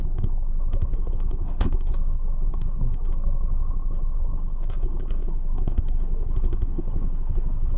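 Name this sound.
computer keyboard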